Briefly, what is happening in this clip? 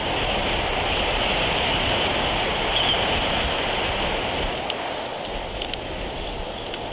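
Steady rushing noise of wind in the pine trees and across the microphone, swelling and easing a little.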